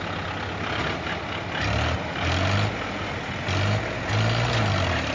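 Diesel tractor engines running close by, with the revs swelling and easing off several times.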